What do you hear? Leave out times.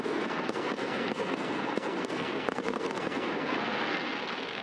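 Aerial fireworks display: a few separate bangs.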